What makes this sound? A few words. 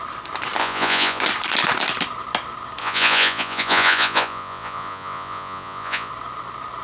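plastic packet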